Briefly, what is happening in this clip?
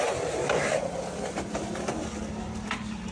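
Skateboard wheels rolling on concrete, with several sharp clacks as the board pops and lands.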